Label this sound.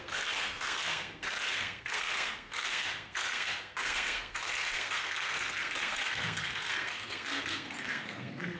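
swung strips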